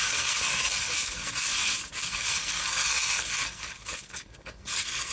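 Close, crackly crunching and rustling for about four and a half seconds, then dying down: eating crisp, light-battered fried fish from a newspaper-lined cardboard takeaway box.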